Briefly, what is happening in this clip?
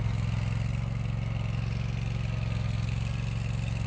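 Vermeer SPX25 remote-control vibratory plow's engine running steadily as the machine pulls conduit through the ground.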